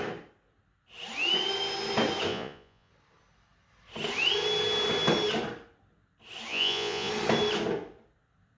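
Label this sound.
cordless drill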